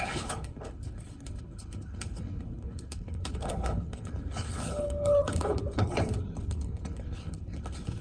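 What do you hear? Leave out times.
Knocks and clatter at a brick oven as a tray is pushed in on its rack.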